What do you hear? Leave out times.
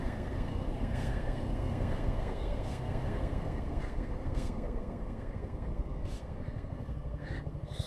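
Suzuki V-Strom SX 250's single-cylinder engine running steadily under the rider, heard through a helmet mic along with road and wind noise.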